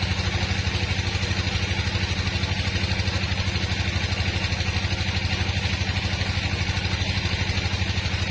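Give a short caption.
Band sawmill running steadily while its blade cuts a long slab from a large hardwood log: an even, engine-like drone with a steady higher hiss.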